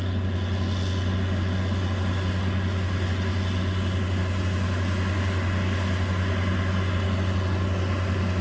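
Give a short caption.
Dewulf RA 3060 self-propelled potato harvester at work.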